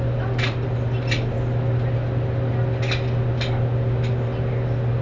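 Steady low machine hum of an indoor shooting range, with a few light clicks and taps scattered through it.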